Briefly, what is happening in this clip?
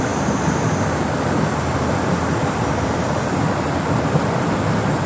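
The Hozu River flowing: a steady rush of moving water. Cicadas sing over it in a continuous high-pitched drone.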